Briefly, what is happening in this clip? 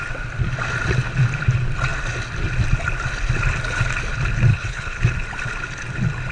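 Fast white water of a river rapid rushing and splashing close up.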